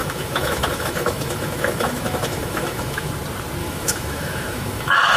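A person drinking water from a plastic bottle: faint small clicks of swallowing and the bottle being handled, then a short breathy rush of air near the end.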